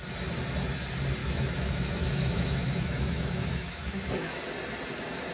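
ANLAN handheld hair dryer switched on and running: a steady rush of blown air over a low motor hum, starting abruptly. Its sound shifts slightly about three and a half seconds in.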